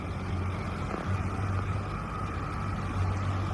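Outboard motor on an inflatable boat running steadily, a low drone with a faint higher whine above it.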